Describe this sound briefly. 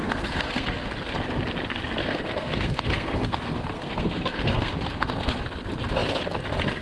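Mountain bike rolling fast down a rough, stony dirt track: tyres crunching and skittering over stones and the bike rattling with many small knocks, under steady wind noise on the microphone.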